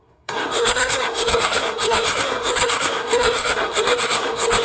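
Starter motor cranking a five-cylinder Mercedes turbo diesel during a compression test on cylinder three, which reads low. The starter whine holds a steady pitch, pulses about every two-thirds of a second, and starts about half a second in.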